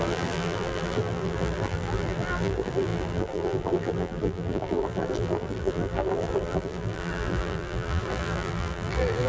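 Old Land Rover's engine running steadily at low speed as it drives through a water crossing, with water splashing and sloshing against the wheels and body.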